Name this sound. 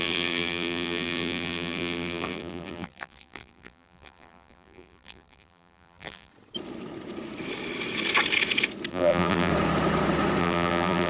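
lathe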